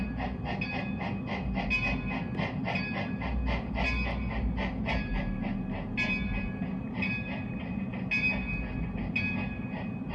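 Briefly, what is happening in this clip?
Model steam locomotive's onboard sound playing as it creeps in.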